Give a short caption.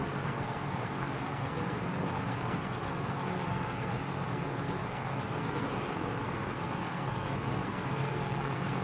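Coloured pencil scratching on paper in rapid, short back-and-forth shading strokes. The sound is soft and steady, with a few brief pauses as the pencil lifts.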